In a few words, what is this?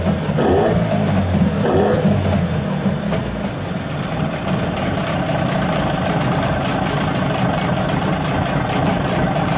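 outboard motor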